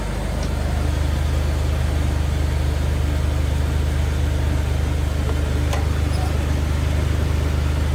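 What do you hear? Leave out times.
Jeep LJ's 4.0-litre straight-six idling while the steering is turned lock to lock to bleed air from a newly installed PSC power steering pump and steering box.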